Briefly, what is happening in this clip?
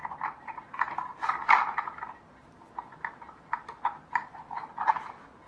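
Small plastic clicks and rustles as a 3D-printed rubber band car is handled and its rear axle wound.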